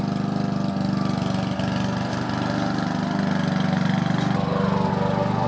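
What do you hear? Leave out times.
Honda four-stroke petrol push lawn mower running steadily while cutting grass.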